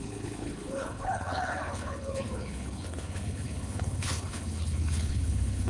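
A rooster crows once, starting about a second in and lasting just under two seconds. Beneath it an engine runs steadily and grows louder toward the end.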